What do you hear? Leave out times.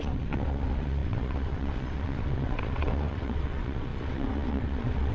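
Wind rushing over a GoPro Hero 8 Black's microphone while a mountain bike rolls along asphalt: a steady low rumble of wind and tyres.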